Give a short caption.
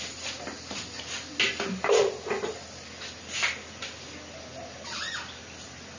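Thick blended tomato and pepper purée poured from a plastic blender jug into a pan.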